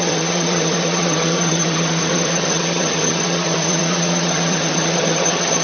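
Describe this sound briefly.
Four-flute 12 mm end mill on a CNC machine milling a pocket in 42CrMo4 alloy steel.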